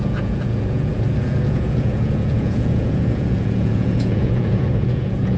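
Truck engine running at a steady low drone while driving, with road rumble.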